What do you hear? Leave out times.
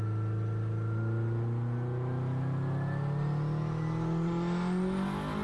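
Honda Del Sol engine idling.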